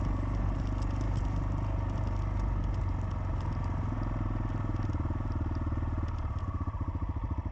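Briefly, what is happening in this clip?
Adventure motorcycle engine running at low speed, its note shifting a few times with the throttle, over the crunch of tyres rolling on stones and gravel.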